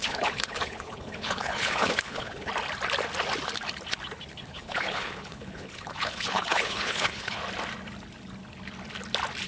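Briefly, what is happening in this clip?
Muddy paddy water splashing and sloshing as a man churns through it with his hands and legs while hand-fishing.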